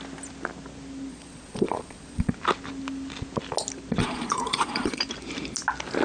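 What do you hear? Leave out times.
Close-miked chewing of McDonald's french fries, with wet mouth clicks and smacks.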